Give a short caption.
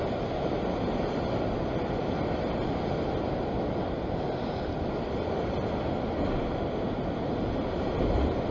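Ocean surf breaking and washing against a rocky cliff base.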